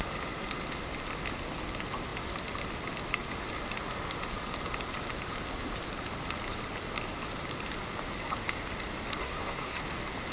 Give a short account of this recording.
Underwater recording (3m deep) which in parts sounds more like a fireplace for me. Recorded with Cold Gold Hydrophone on Tascam DR 100 Mk3.